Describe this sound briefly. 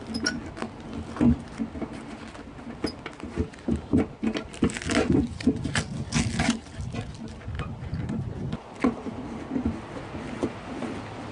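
Masking tape being handled on a small metal toolbox: strips pulled, torn and pressed down, with scattered light knocks and rustles from the hands on the box.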